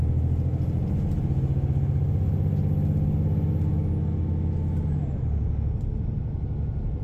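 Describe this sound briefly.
VDL Bova Futura coach under way, heard from inside the passenger cabin: a steady low engine drone with road rumble. The engine note shifts in pitch several times after the midpoint as the engine speed changes.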